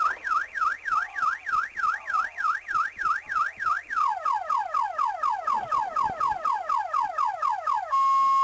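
Car alarm siren cycling through its tone patterns: a rapid up-and-down warble about four times a second, then a run of falling chirps from about four and a half seconds in, then a steady tone, before it cuts off suddenly near the end.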